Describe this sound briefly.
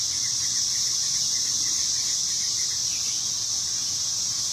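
Steady high-pitched drone of an insect chorus.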